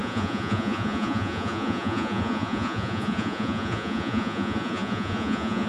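Noisy washing machine running with a steady mechanical hum and rumble.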